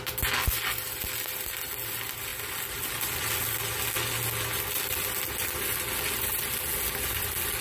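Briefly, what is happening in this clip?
Stick-welding arc running a bead on a steel tube bracket.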